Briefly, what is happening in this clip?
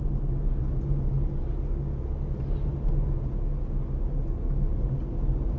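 Car driving on a paved road, heard from inside the cabin: a steady low rumble of engine and tyre noise.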